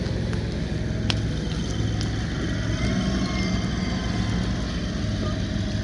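Steady low rumble of a vehicle engine running, with a single sharp click about 1.1 seconds in.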